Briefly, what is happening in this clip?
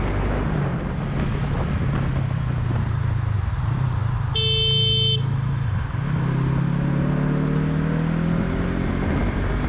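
Yamaha MT-03 motorcycle engine running in traffic, its pitch rising and falling as the rider accelerates, changes gear and slows.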